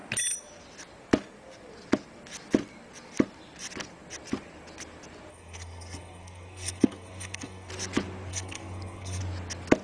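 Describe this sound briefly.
Irregular sharp clicks and clinks of a wrench and the metal fittings of a Citroën 3CV brake hose being handled.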